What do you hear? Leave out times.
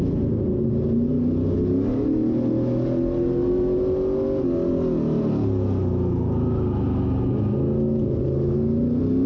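Late model stock car's V8 engine heard from inside the cockpit, running hard at racing speed. Its pitch repeatedly climbs as it revs up and drops back as the throttle comes off.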